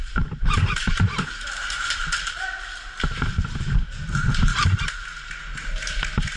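Footsteps and gear knocks from an airsoft player moving through an indoor course: irregular low thuds and sharp clicks, with distant voices and a steady high hum underneath.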